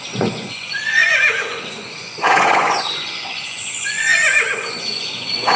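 Horse whinnying: two calls about three seconds apart, each a wavering high-pitched cry followed by a louder, rougher blast.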